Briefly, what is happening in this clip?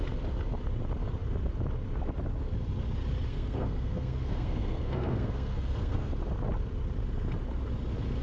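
BMW R1250GS boxer-twin motorcycle under way, its engine largely masked by steady wind buffeting on the microphone, with a few knocks.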